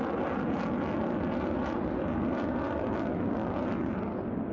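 F-35A Lightning II fighter's single turbofan engine as the jet flies past overhead: loud, steady jet noise, its highest hiss thinning out near the end.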